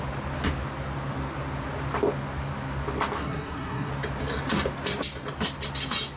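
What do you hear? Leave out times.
Metal gym-rack parts and hardware being handled during assembly: scattered knocks and clicks, with three short bursts of rattling metal clinks, over a steady background hum.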